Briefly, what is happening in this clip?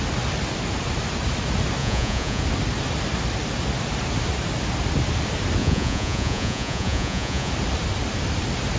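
A tall waterfall in heavy flow plunging into its pool: a loud, steady rush of water, with a low rumble that swells and dips.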